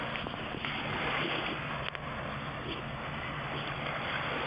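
Steady rushing noise of wind buffeting the phone's microphone, with a low steady hum underneath.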